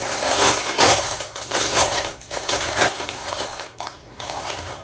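Crinkly potato-chip bag being torn open and handled, a dense rustle of plastic with a sharp pop about a second in; the crinkling dies down near the end.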